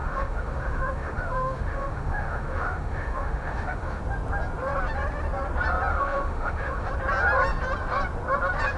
Recording on path between Saltwell Cemetery and Saltwell Allotments. Facing West and Team Valley Trading Estate. A1 in distance and East Coast Mainline near-by. Two formations of Geese, possibly Canadian Geese fly over. Recording includes sound of train travelling South on East Coast Mainline. Also sound of dog whining. Recorded on Sony PCM-M10.